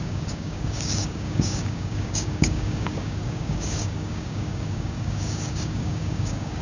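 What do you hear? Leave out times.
Whiteboard marker writing on a whiteboard: about a dozen short, faint scratchy strokes at an irregular pace as letters and symbols are drawn.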